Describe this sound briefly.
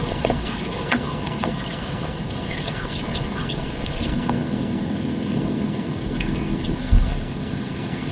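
A steel square and pencil handled against a timber post while marking out.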